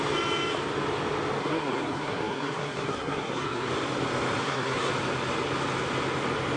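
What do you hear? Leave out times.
Caterpillar 6015B hydraulic mining excavator working at a haul truck, its diesel engine running steadily under load with rock and machinery noise.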